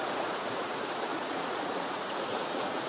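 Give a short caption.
Mountain river running fast over rocks: a steady, even rush of water.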